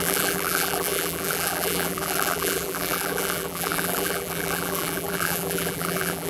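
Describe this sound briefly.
Jets of milk squirting into a steel pail as a water buffalo is hand-milked: a steady rasping hiss that pulses with each pull on the teats.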